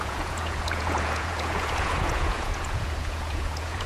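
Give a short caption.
A thin rivulet trickling over pebbles, a steady soft water hiss with small scattered plinks, and a steady low rumble underneath.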